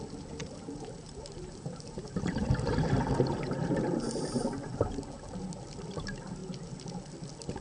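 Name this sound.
scuba regulator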